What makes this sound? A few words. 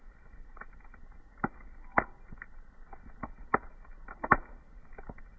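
clicks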